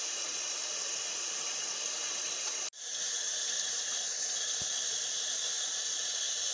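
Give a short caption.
Sink faucet running steadily, its stream pouring over hair and splashing into the basin.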